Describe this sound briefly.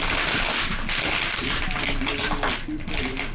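Plastic wrappers of Panini Prizm basketball cello packs crinkling and tearing as the packs are ripped open by hand.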